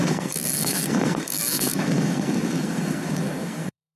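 Spinning reel on a fishing rod being handled and cranked: scattered mechanical clicks with short bursts of hiss. The sound cuts off completely near the end.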